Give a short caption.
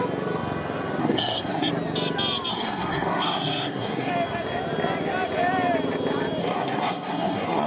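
Many motorcycles and scooters running in a dense crowd, with horns tooting again and again over a continuous din of voices.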